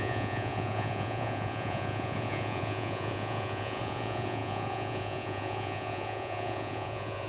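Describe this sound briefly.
Diesel engine of a JCB compact tracked excavator running steadily while it works its arm and bucket clearing scrub, a steady low drone.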